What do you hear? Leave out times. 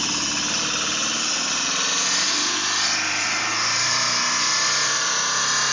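Light box truck's diesel engine in runaway, racing uncontrolled at a steady, unchanging high speed while it burns its own engine oil and pours out white smoke. The engine cannot be shut off with the key and stops only when stalled through the clutch.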